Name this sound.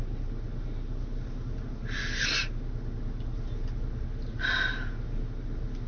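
sniffling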